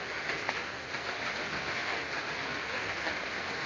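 Rain falling steadily, heard as a faint, even hiss.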